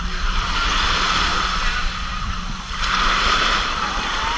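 Steady beach ambience: wind rumbling on the microphone over the wash of small waves on the shore.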